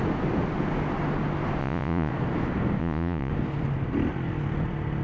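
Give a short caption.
Motorcycle engine running at a steady cruise, with wind rushing over the microphone.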